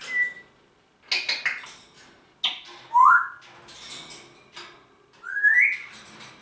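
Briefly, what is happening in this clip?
Congo African grey parrot whistling: three rising whistles.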